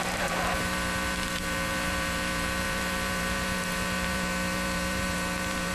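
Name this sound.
mains hum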